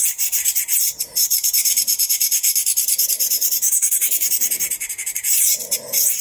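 Steel knife edge scraped across a hand-held DMT diamond sharpening plate in quick light strokes, several a second, a dry rasping. The edge is being worked to raise a burr along its whole length.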